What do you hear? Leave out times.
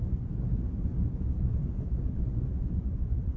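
Steady low rumble of wind buffeting a microphone mounted on the outside of a moving car, mixed with road noise from the car.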